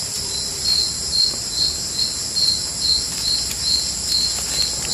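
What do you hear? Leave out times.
Crickets and other insects calling in tropical forest.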